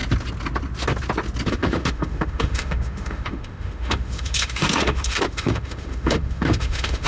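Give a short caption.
Irregular light clicks and clanks of a steel landing-gear weldment being worked into place against an aluminum airframe, over a low steady hum.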